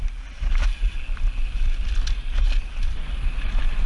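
Mountain bike descending a gravel trail at speed: heavy wind buffeting on the microphone over tyre noise on loose gravel, with a few sharp clatters from the bike rattling over bumps.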